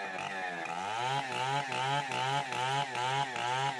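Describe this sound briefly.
STIHL chainsaw cutting through a felled kayu bawang log at full throttle, its engine note dipping briefly a couple of times.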